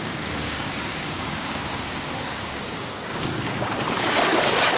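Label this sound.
floodwater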